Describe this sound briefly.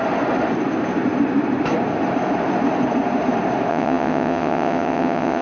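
Heavy milling machine running steadily while its spindle drives a 10 mm HSS twist drill deep into a metal block at 350 rpm and 120 mm/min feed, a continuous loud grinding machine and cutting noise with a faint high whine.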